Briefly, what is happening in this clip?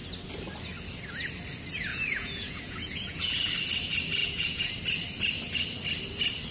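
Birds calling: many short, downward-sweeping chirps and whistles, scattered throughout.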